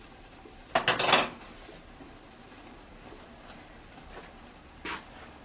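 A brief clatter of kitchenware about half a second in, a wooden spoon set down on a ceramic spoon rest, then a single lighter knock near the end.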